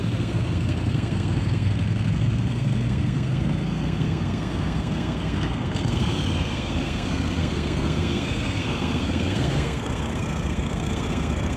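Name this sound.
motorcycle engine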